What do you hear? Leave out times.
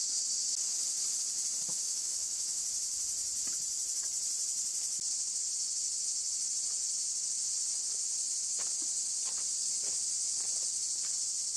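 Steady, high-pitched chorus of insects shrilling without a break.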